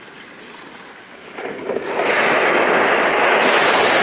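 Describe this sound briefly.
A small wave breaking and washing up a shingle beach.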